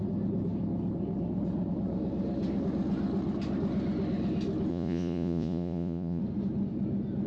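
Steady, loud engine hum with a constant low pitch and no revving.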